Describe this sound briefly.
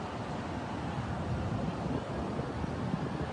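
Storm wind buffeting the microphone over heavy rain, a steady rushing noise with gusts at the low end.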